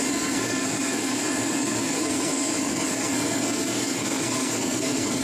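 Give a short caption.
Plastic extrusion machinery running.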